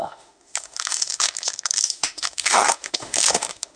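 A baseball card pack's wrapper being torn open and crinkled by hand, in irregular rustles and rips.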